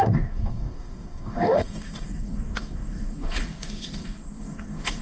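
Water sloshing and gurgling around a camera held at the water's surface. About two seconds in, a steady high-pitched whine begins, with a few sharp clicks.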